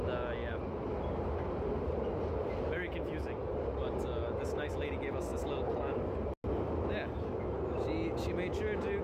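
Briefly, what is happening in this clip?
Loud, steady rumble of a London Underground train running, heard from inside the carriage.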